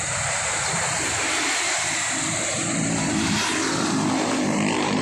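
Motorcycle engine running while riding, with wind rushing over the microphone; the engine note rises about halfway through.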